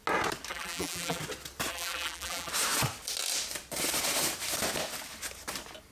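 Plastic parts bags and cardboard packaging crinkling and rustling in irregular bursts as a car stereo head unit is unpacked, dying away near the end.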